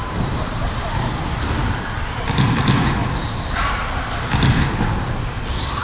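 1/10-scale electric RC off-road buggies running on an indoor carpet track, heard in a large, echoing gymnasium, with indistinct voices in the background.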